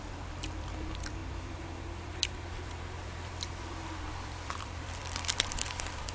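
Close-miked biting into and chewing a triangle kimbap wrapped in dried seaweed, with scattered crisp crackles from the seaweed sheet, most of them bunched together about four and a half to five and a half seconds in.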